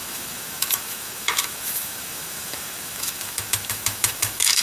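Small metal lock parts and tweezers clicking and tapping as a pin-tumbler lock is taken apart over a pinning tray: two single clicks in the first half, then a quick run of clicks near the end, the loudest just before it stops.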